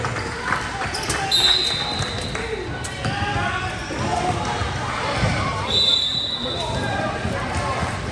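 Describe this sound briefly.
A basketball dribbling and bouncing on a gym floor amid spectators' chatter, echoing in a large hall. Four short, shrill tones are spread through it.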